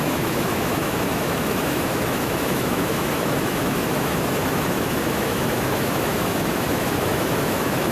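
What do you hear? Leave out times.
River rapids rushing, a steady, unbroken whitewater roar.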